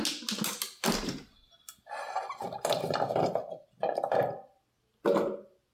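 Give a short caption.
Carrot chunks being picked up from a ceramic dish and fed into a slow juicer.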